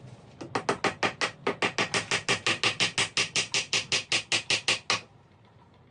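Rapid, even light taps of a claw hammer, about seven a second, driving a small nail into the corner joint of a wooden window frame. The taps start soft, grow louder, and stop suddenly about a second before the end.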